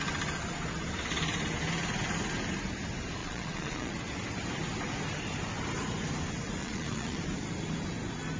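Steady street traffic: motorcycles and cars passing, a continuous wash of engine and tyre noise.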